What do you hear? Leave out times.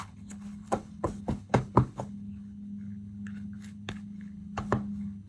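A deck of cards being shuffled by hand.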